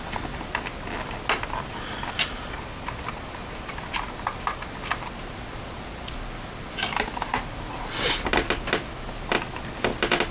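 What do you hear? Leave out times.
Irregular small clicks and taps from hands handling a Casio fx-7400G Plus calculator's plastic case while its tight back screws are taken out.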